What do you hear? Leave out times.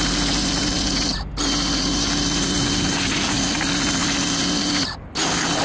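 Pressure washer spraying a high-pressure water jet onto weathered cedar shingles, a steady hissing spray over the machine's running drone.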